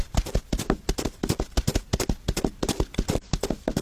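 Foley horse hoofbeats: two half coconut shells knocked on a bed of loose grit, giving a quick, uneven clip-clop of about five or six knocks a second, like a horse at a gallop.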